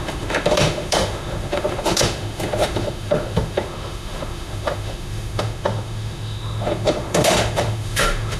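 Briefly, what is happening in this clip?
Small metallic clicks and taps from the Honda CB125E's rear brake rod and its adjusting nut as they are fitted to the drum brake arm and the nut is turned onto the rod's thread by hand.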